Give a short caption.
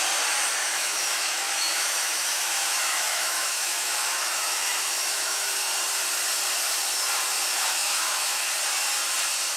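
Corded circular saw cutting a sink opening in a fiberboard countertop, in two long cuts.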